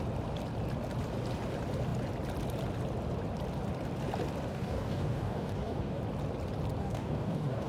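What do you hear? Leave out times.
Steady rushing of a fast river current flowing past rocks, with a few faint clicks.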